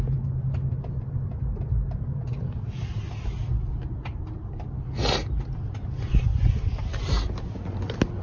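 Steady low rumble of wind and handling noise on a handheld phone microphone outdoors. A short hiss comes about halfway, and a few light clicks or taps come near the end.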